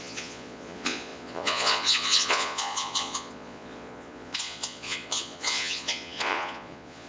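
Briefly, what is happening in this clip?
Metal spoon clinking and scraping against a small stainless-steel saucepan as thick porridge is stirred, in three bursts of quick clinks.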